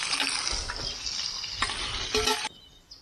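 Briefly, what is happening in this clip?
Water splashing into a metal bucket, with a few light knocks on the bucket.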